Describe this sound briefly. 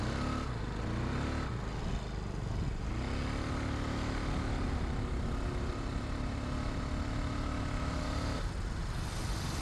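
Small 49cc four-stroke engine of a motorized bicycle running under way while it is being broken in, its pitch climbing a few times as it speeds up and holding steady in between, over heavy wind noise on the microphone.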